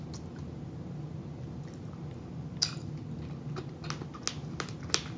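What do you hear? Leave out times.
A person biting into and chewing a kiwano (horned melon) with its peel on: quiet chewing with scattered small clicks.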